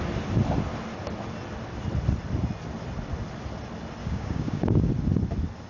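Wind buffeting the camera microphone in uneven gusts, a low rumble that swells strongest about four and a half seconds in and drops away just before the end.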